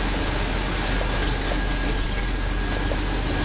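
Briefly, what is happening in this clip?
Scania Citywide city bus driving along a street, heard from the driver's seat: a steady run of engine and road noise.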